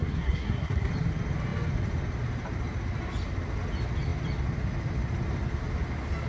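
Mobile crane's diesel engine running steadily with a low rumble.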